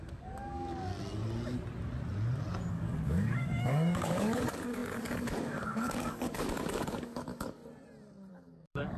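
Toyota Supra (Mk4) engine revving as the car accelerates away, its pitch climbing in steps about two and a half to three and a half seconds in. The sound fades near the end, over crowd chatter.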